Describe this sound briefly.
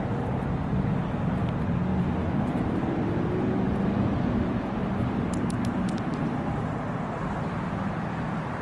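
Steady motor-vehicle noise: a low engine hum that shifts in pitch over a constant wash of noise.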